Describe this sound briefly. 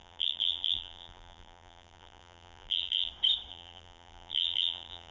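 Female common chaffinch calling.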